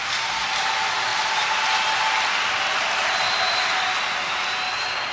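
A large congregation applauding steadily after a prayer's closing "Amen".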